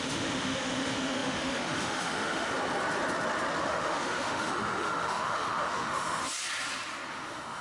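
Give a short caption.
A string of Union Pacific diesel locomotives running light passes close by: steady engine drone with wheels rolling and clattering over the rail joints.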